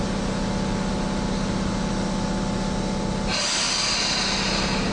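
Inside a stopped Tobu 10000 series electric train car: a steady electrical hum, then about three and a half seconds in, a sudden loud hiss of compressed air being let out, which slowly eases off.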